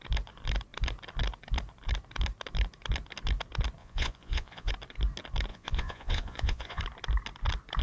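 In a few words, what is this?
footsteps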